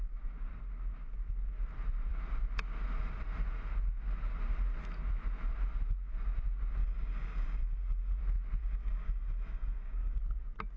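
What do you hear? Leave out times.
Wind buffeting a helmet-mounted camera's microphone during a fast downhill mountain-bike descent, over steady tyre noise on a loose gravel track. Several sharp clacks stand out as the bike rattles over bumps.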